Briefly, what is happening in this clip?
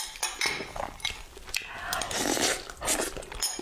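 Metal spoon clinking and scraping against a glass bowl as rice is scooped up, many sharp clicks in quick succession, with close-miked mouth sounds of eating in between.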